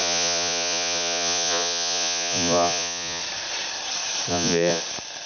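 Cognac sizzling and hissing as it hits a very hot stainless saucepan of oil-toasted crushed black pepper, loud at first and slowly dying down.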